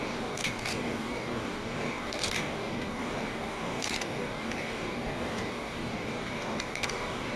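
Needle-nose pliers working stranded copper wire, a few short, sharp clicks spread out, one of them doubled, as the wire roots are trimmed to a taper. A steady hiss runs underneath.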